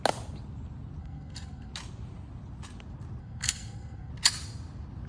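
Sharp snaps from a Tomb of the Unknown Soldier sentinel's drill: about seven single clicks and slaps, spaced irregularly, from metal-tapped heels and hands striking the rifle. The loudest comes about four seconds in.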